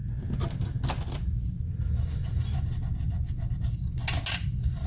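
Light taps and small clicks of craft tools and paper being handled on a tabletop during paper piecing, the sharpest click about four and a half seconds in, over a steady low hum.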